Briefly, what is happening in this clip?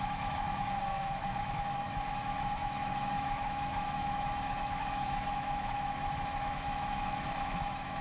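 Case IH 4240 Pro tractor's diesel engine running steadily while it pulls an Orkel round baler, heard from inside the cab.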